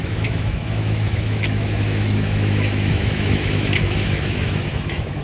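A motor engine hums steadily and swells through the middle, with a hiss rising and falling alongside it, like a vehicle passing. Light ticks come about once a second, from footsteps on the paving.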